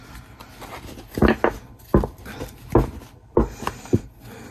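A deck of thin, plasticky tarot cards being handled and squared by hand: a string of about six sharp taps and knocks, starting about a second in.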